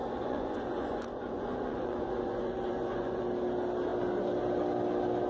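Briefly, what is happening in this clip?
Electrolux LF11 top-loading washing machine in its spin cycle: a steady whir of the motor, belt and spinning basket with a low hum, growing gradually louder. It spins without the high "iuiuiu" squeal, its loose motor and pulley bolts retightened and its belt replaced.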